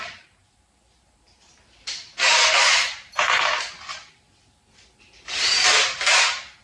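Cordless drill-driver driving screws into a particleboard side table, running in two short bursts, about one and a half seconds in and again near the end.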